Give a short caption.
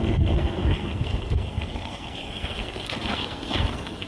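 Small sea waves lapping against a concrete pier wall, with a sharper splash now and then.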